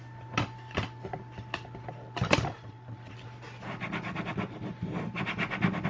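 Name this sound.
card scraper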